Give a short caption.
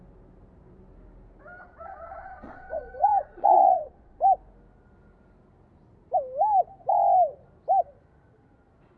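Spotted dove cooing in the high 'son' voice: a three-note phrase.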